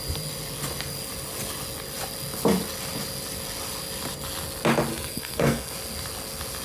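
Small LEGO WeDo 2.0 electric motor running with a faint steady whine as the fan robot drives, with three short, louder knocks in the second half.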